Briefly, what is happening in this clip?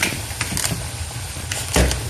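A block of butter in its foil-paper wrapper being cut with a knife: scattered crinkles of the wrapper and light taps of the blade.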